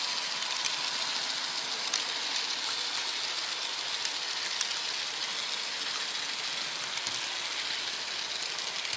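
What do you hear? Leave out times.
HO-scale model train running along its metal track.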